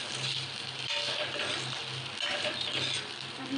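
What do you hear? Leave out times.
Green chillies with masala frying in oil in a metal kadhai, sizzling steadily.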